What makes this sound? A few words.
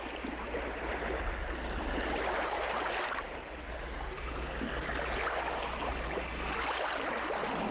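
water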